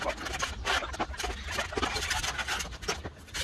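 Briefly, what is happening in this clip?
Trowel scraping and spreading monocouche render over cement board and off the hawk, in runs of quick scraping strokes with short pauses between them.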